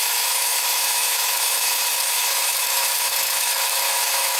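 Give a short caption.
Milling machine face-milling a steel block.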